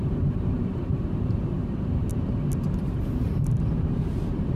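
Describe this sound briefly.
Car engine and tyre rumble heard from inside the cabin while driving.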